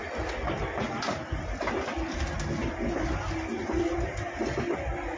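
Outdoor market ambience: a steady background hubbub with scattered sharp clicks and clatters.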